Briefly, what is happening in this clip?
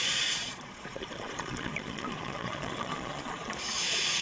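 A scuba diver breathing through a regulator underwater.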